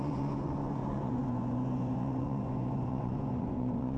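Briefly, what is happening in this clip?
Formula Junior race car's engine heard onboard, running hard under load.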